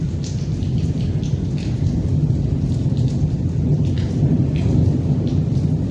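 Rain falling on wet paving, with many scattered sharp drop ticks over a steady low rumble.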